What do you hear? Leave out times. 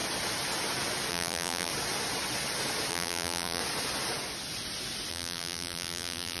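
Waterfall rushing: a steady wash of falling water.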